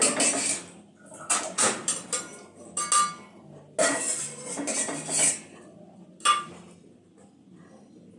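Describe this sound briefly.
Metal ladle clinking and scraping against a stainless steel pot and a blender jar, in repeated irregular strokes, as boiled chiles are scooped out for blending.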